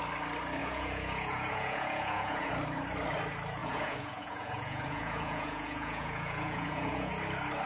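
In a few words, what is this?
grass chopper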